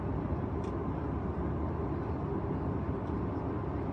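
Steady cabin noise inside a Bombardier CRJ-700 regional jet climbing out after takeoff. It is a constant low rumble of rushing air and its two rear-mounted jet engines.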